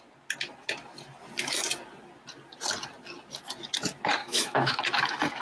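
Light clicks and rustling of trading cards in hard plastic toploaders being handled and stood in a cardboard box. The clicks are sparse at first and come thick and fast from about four seconds in.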